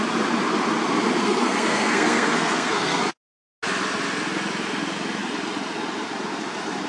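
Steady, even background noise with no distinct events, broken by a brief dead-silent gap about three and a half seconds in.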